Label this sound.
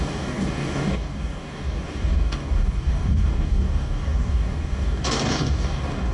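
gate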